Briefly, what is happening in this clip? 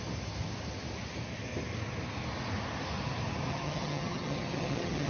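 Suburban electric train running past along the platform, its wheels and carriages making a steady rumbling rail noise.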